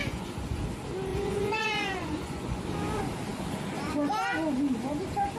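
A toddler squealing and babbling: a short high squeal at the start, a longer cry that rises and falls about one and a half seconds in, and more broken babble near the end.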